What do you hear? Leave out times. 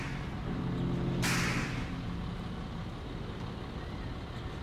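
Road traffic: a vehicle engine running.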